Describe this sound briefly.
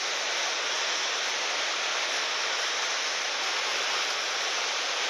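Gullfoss waterfall's steady rushing roar of falling water.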